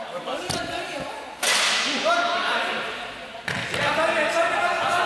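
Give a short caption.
Players' voices and shouts echoing in a large sports hall.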